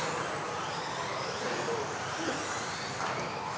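Several 1:10 electric off-road RC buggies racing, their brushless motors whining up and down in pitch as they speed up and brake, over a steady rush of tyre and motor noise.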